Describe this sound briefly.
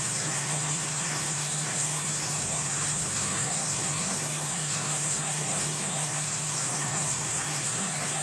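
Aquarium equipment running: a steady low electrical hum with an even hiss above it, unchanging throughout.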